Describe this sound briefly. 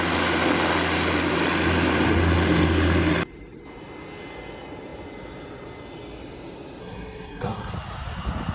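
Turboprop aircraft engines heard in a string of short field recordings joined by abrupt cuts. First comes an Embraer EMB-120's propellers droning steadily at a low pitch. It ends in a steady rushing engine noise from a twin turboprop on approach to land.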